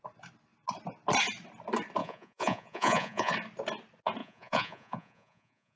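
Metal clanks and clicks from the lid clamps and wing nuts of a Harbor Freight paint pressure pot being swung into place and tightened by hand. They come as an irregular run of knocks lasting about five seconds.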